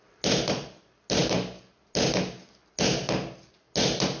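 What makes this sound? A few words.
pliers hammering screwdriver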